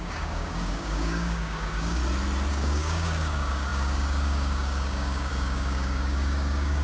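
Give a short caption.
Truck engine heard from inside the cab, idling with a steady low hum.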